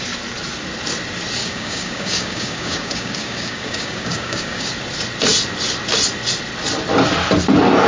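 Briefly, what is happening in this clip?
Paintbrush bristles dragging over a bleached deer antler as watered-down acrylic paint is worked on.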